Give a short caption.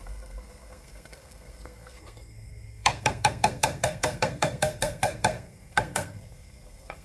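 A wooden spoon stirring wet rice in an aluminium pot, knocking against the metal.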